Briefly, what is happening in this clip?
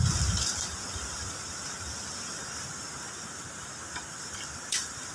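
A machete chopping into a wooden pole.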